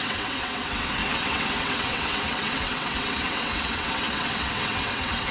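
Milling machine running as a large milling cutter takes an angled cut across a brass block: a steady mechanical noise with the cutting chatter of the brass.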